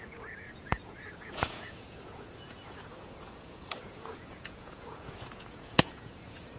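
A few sharp clicks and knocks, the loudest about five and a half seconds in, with a short swish about a second in.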